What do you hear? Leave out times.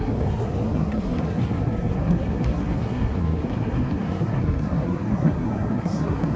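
Steady wind rumbling on the microphone.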